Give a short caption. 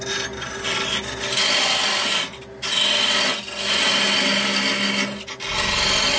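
A 2 mm parting tool cutting into spalted beech spinning on a wood lathe.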